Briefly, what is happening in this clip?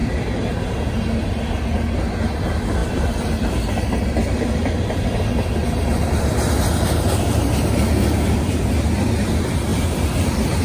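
Freight train cars rolling past at close range: a steady, loud rumble of steel wheels on the rails.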